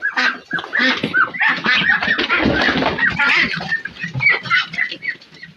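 A flock of farmyard poultry calling: many short, overlapping calls, thinning out near the end.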